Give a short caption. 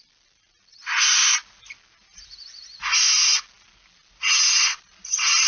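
Barn owl chicks making hissing begging calls in the nest box.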